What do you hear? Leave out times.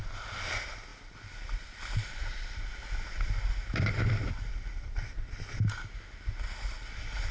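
Snowboard sliding and scraping through snow in a wooded glade, a steady rough rushing with a number of sharp thumps as the board hits bumps, heard from a camera carried by the rider.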